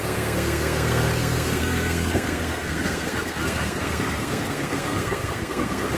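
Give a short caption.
Auto-rickshaw's small engine running as it drives along, heard from inside the cabin, its note rising and falling a little with the throttle.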